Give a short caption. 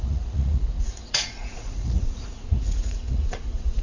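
Chunks of pecan wood set down by hand onto lit charcoal in the steel charcoal basket of a barrel smoker.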